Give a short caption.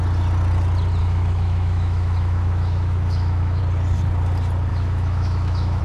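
Narrowboat's diesel engine running steadily while the boat cruises, a constant low drone.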